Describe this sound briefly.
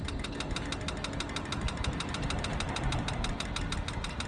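An engine idling close by.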